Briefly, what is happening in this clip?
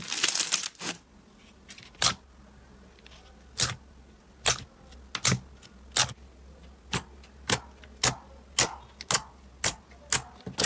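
Hands playing with slime. First a dried, crusted slime shell cracks and crackles as it is broken open.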